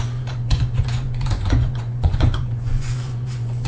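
Typing on a computer keyboard: a run of irregular keystroke clicks as a terminal command is entered, over a steady low hum.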